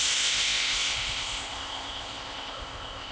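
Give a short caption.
Loaded log truck's diesel engine running at low speed.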